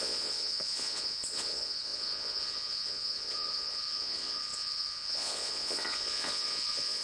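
Insects chirring steadily in the grass, one continuous high-pitched drone, with a few light clicks and rustles from handling.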